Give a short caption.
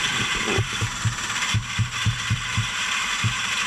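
Steady low rumble of riding in traffic, with a Seddon Atkinson lorry's diesel engine running close behind the bicycle.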